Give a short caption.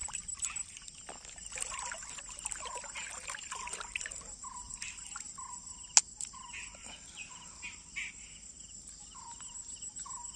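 Crickets chirring steadily.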